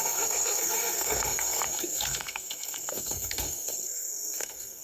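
Steady high-pitched drone of forest insects, with a few sharp clicks scattered through the middle.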